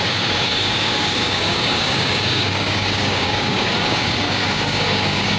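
Electric straight-knife cloth cutting machine running steadily, its vertical reciprocating blade cutting through a thick lay of stacked denim, with a low hum and an even hiss.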